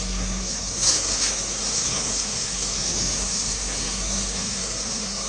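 Oil and masala sizzling in a pressure cooker as soaked basmati rice is added: a steady hiss, with a brief louder swell about half a second in.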